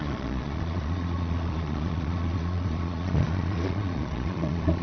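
A steady low mechanical rumble and hum, like an engine running, with a couple of faint small knocks near the end.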